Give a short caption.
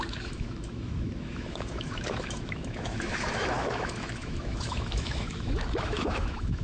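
Shallow creek water sloshing and splashing in irregular bursts around a wading angler's legs as a hooked carp is played in close.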